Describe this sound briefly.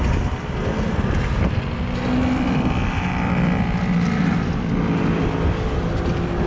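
Several vintage two-stroke snowmobile engines running as a line of snowmobiles on wheel kits drives past on pavement. The engine pitch slides up and down in waves as each machine goes by.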